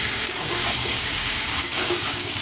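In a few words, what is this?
frying food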